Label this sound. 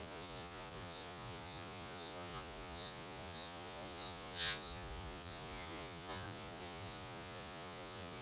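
cricket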